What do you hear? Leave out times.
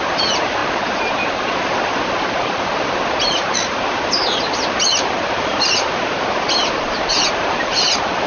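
Waterfall rushing steadily.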